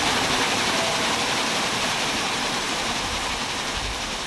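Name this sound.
water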